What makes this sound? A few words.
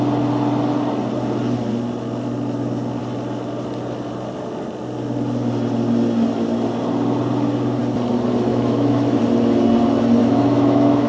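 lawnmower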